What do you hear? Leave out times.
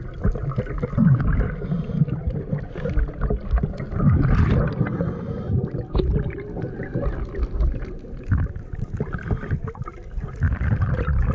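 Scuba diver breathing through a regulator underwater.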